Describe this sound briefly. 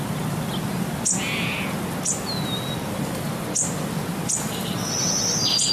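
Short, high bird chirps.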